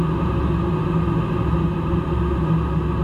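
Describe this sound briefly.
Steady in-flight drone of a KC-135 tanker heard from inside the boom operator's pod: engine noise and rushing air with a constant low rumble and several steady hums, unchanging throughout.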